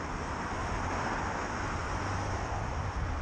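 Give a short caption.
Road traffic: several cars pass one after another, their tyre and engine noise swelling and fading, over a steady low rumble of wind on the microphone.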